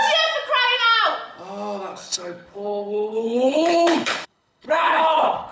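A few people exclaiming in excitement, with no clear words: short shouts, a long drawn-out rising 'ooh', a sharp slap of hands about four seconds in, then a loud cheer near the end.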